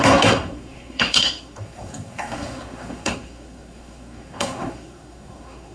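Cookware clattering on a gas stovetop: short knocks and scrapes of pans and utensils, a quick cluster at the start and another about one and a half seconds in, then a few single clicks spaced a second or so apart.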